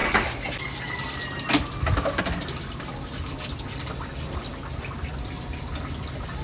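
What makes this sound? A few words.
tap water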